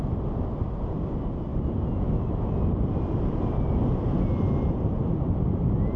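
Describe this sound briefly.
Wind rushing and buffeting over the microphone of a paraglider in flight: a loud, steady, low rush.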